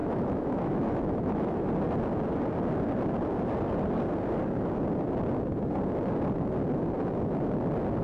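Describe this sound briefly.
Loud, steady wind rushing over the microphone of eyeglass-mounted camera glasses while riding a bicycle.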